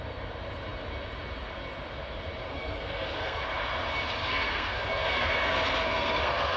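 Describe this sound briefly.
Embraer 190 airliner's twin GE CF34-10E turbofans spooling up to take-off power.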